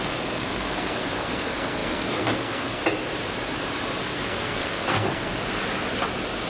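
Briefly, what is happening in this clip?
Steady loud hiss of running machinery, with a few short clicks and knocks scattered through.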